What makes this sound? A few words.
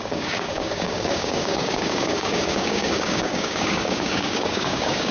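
horse hooves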